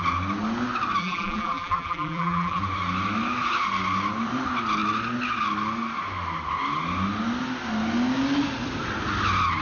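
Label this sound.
drifting car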